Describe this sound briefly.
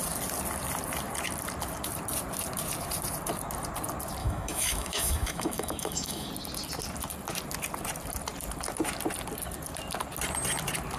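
A metal fork mashing and stirring a wet egg-and-feta mixture in a wooden bowl.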